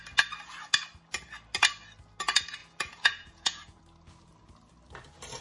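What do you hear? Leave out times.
Metal slotted spoon scraping and knocking against a ceramic baking dish as marinated chicken is scooped out into a pot.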